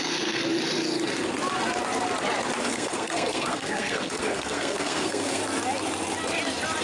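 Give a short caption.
Engine of a lifted mud-bog truck revving up and down repeatedly, mixed with people talking.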